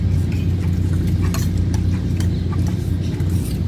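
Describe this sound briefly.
Spoon clinking and scraping on a plate while eating, in short scattered ticks, over a steady low hum.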